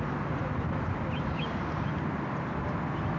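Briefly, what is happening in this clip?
Outdoor background of a steady low rumble with a few short bird chirps.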